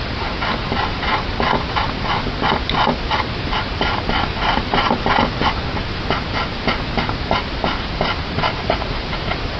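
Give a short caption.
Oil pastel stick rubbing over T-shirt fabric in quick back-and-forth strokes.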